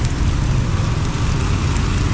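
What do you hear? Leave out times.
Steady city traffic heard from a moving motorbike: a constant low rumble of engines and road noise without pauses or standout events.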